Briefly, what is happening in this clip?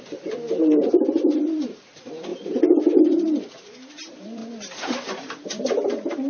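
A flock of domestic fancy pigeons cooing, several birds at once in overlapping, repeated low coos with no break. A few brief clicks or knocks sound over them.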